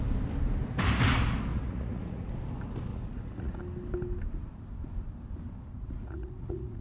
Calle Freud, Madrid, España - The car tunnel sounds
This recording shows all sounds you can here in the inside of the tunnel. These sounds are affected by the particular acoustic of the place.
You can hear:
- Passing cars
- Sewer cover that sounds when cars pass over it
- Sound of echo and reverb
- Another sewer sound far away
- Passing motorbike
- Cars passing over speed bumps
Gear:
Zoom h4n
- Cristina Ortiz Casillas
- Daniel Daguerre León
- Carlos Segura García